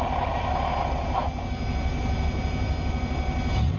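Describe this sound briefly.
Westfield V8 sports car's V8 engine heard from the cockpit under hard acceleration.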